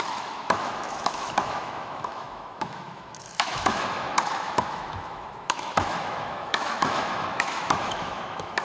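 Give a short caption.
One-wall big-ball handball rally: the rubber ball is struck by hand and hits the wall and floor in a long run of sharp smacks, echoing through a gymnasium.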